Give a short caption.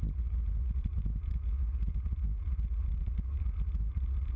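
Wind buffeting the microphone of a bike-mounted camera on a fast road-bike descent, a steady low rumble.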